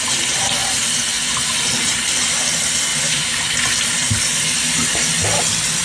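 Kitchen faucet running a steady stream into a stainless steel sink, the water splashing on a hand held under it, with a few light knocks.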